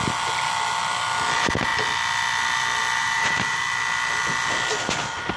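Sony SLV-D350P VCR mechanism playing a VHS tape with its cover off: a faint steady whine from the spinning video head drum and tape transport, with a few soft clicks.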